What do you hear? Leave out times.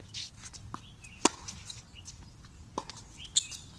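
Tennis balls struck by racquets in a warm-up rally.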